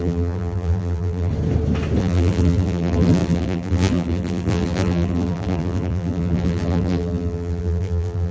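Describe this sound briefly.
Inside a MAZ-105 articulated city bus under way.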